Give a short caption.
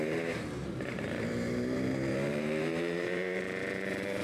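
Yamaha RX-King's two-stroke single-cylinder engine pulling through traffic, its pitch rising and falling with the throttle.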